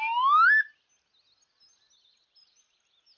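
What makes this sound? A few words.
whistle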